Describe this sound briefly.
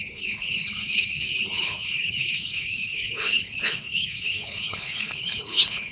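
Dense, steady chorus of peeping from a flock of 16-day-old ducklings.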